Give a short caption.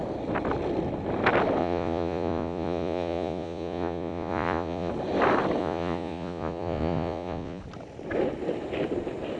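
Skis scraping and carving over hard-packed snow, with wind rushing on the helmet camera's microphone and a sharper edge scrape at each turn.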